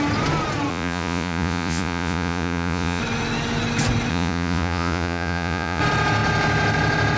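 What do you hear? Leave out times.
Excavator's diesel engine and hydraulics heard from inside the cab.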